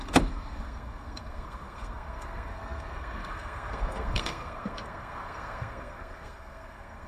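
Fifth-wheel camper's entry door latch clicking twice as the handle is pulled and the door swings open, followed by scattered knocks and clicks as someone steps up and inside, over a steady low rumble.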